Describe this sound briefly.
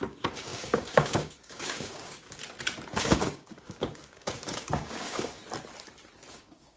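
Grocery packaging being handled: plastic wrappers crinkling and cardboard boxes and packs knocking onto a wooden counter, in irregular rustles and sharp knocks.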